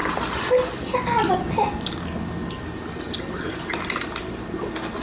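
Soda being sipped through a plastic straw from a fountain-drink cup, with soft swallows and small clicks from the mouth.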